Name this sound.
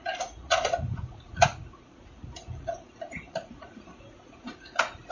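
clicks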